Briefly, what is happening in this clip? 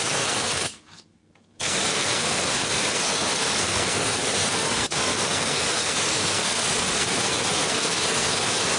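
Pressure washer spray hissing steadily as the jet hits plastic parts.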